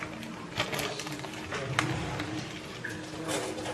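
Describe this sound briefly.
Plastic film on a tray of ground turkey crackling and tearing as it is pulled open by hand, an irregular run of crinkly clicks and rustles.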